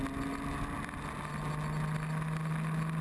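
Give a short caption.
Cadet kart's small single-cylinder two-stroke engine at racing speed, heard from on board, its pitch climbing along the straights and dropping away into the corners several times, with wind rushing over the microphone.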